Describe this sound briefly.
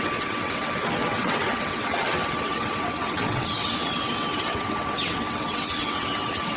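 Forging-line machinery running.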